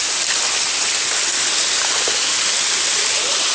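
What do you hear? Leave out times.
Steady rushing of a small forest stream and waterfall over rock.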